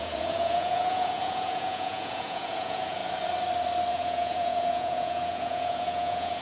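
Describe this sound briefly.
Stuck cassava truck's engine held at high revs with a loud, steady high-pitched whine as it strains to drive out of deep mud.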